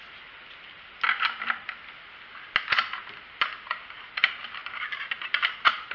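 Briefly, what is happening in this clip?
Small metal hand tool clicking and clinking against the engine's sheet-metal air cleaner cover as the wing nut is worked loose.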